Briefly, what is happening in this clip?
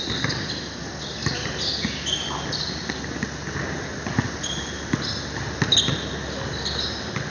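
A basketball bouncing and thudding on a hard court during play: a run of irregular knocks. Short high squeaks and players' voices are mixed in.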